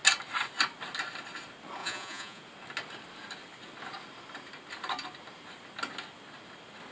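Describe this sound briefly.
Irregular small clicks and scrapes of NM (Romex) cable being pushed through a clamp connector into a metal electrical box, the cable and hands rubbing and knocking against the metal.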